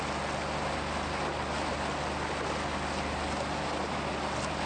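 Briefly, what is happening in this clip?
Outboard motor of a small launch running steadily, with wind and water noise.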